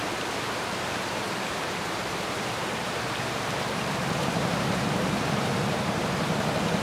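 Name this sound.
stream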